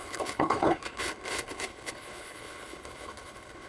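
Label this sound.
simmering pan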